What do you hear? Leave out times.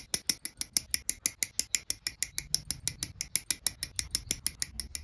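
Hobby nippers snipping plastic model-kit parts off their runners.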